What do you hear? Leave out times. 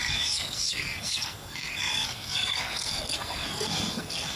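Small birds chirping and twittering in many short, quick high calls, with a faint low rumble underneath.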